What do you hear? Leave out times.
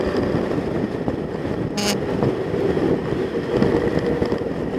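Motorcycle engine running steadily at cruising speed while riding, with wind rushing over the microphone.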